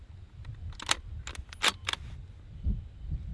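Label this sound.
rifle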